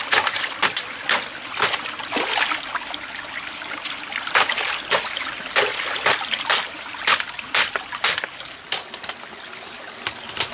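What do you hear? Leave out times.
Water splashing and trickling, with many short, sharp splashes at irregular intervals.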